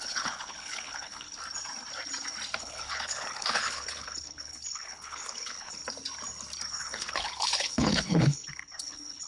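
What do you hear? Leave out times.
Steps wading through wet mangrove mud and shallow water.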